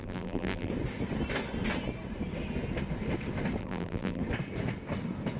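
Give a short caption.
Rajdhani Express coaches rolling along the track, heard from an open coach doorway.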